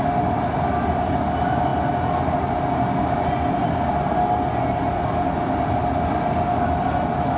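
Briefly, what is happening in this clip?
Amada Vipros 255 CNC turret punch press running with its tool turret rotating, turned over as a test after the turret shaft repair. A steady mechanical drone carries a constant whine.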